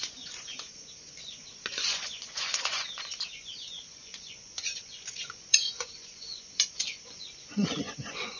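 Spoon and cutlery clinking lightly against plates and bowls while eating: a scattered series of sharp little clicks over a steady high hiss.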